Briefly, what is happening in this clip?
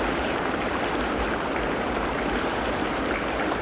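Steady, even rushing of water with no rise and fall.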